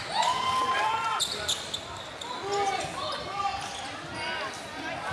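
A basketball bouncing on an indoor gym court during play, with players' and spectators' calls and shouts echoing around the hall.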